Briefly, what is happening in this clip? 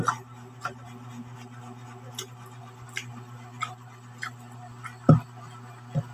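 Eating sounds of someone eating by hand from a plate and chewing.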